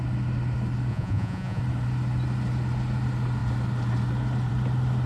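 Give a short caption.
Heavy earthmoving machine's diesel engine running steadily with a deep drone.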